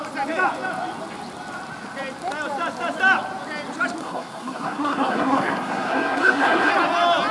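Several men's voices shouting and calling over one another, the rugby players' calls around a ruck, growing louder and busier in the second half.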